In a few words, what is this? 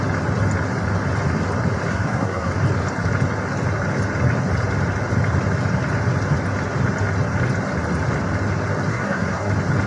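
aquarium equipment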